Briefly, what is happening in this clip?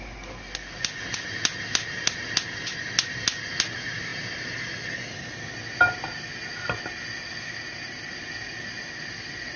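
Cooking sounds at a granite-coated frying pan on the hob. A steady hiss with faint high tones runs underneath.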